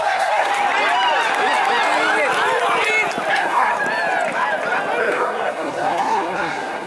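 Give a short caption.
Crowd of spectators shouting and cheering during a horse race, many voices overlapping without a break.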